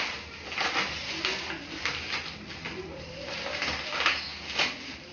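Plastic bubble wrap crinkling and rustling in irregular bursts as it is pulled and torn off a fishing rod.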